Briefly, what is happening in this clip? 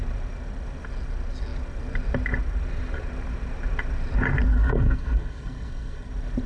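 Airflow buffeting a pole-mounted action camera's microphone in flight under a paraglider.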